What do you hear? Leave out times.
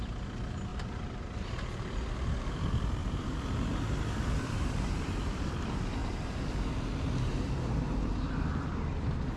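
City street traffic.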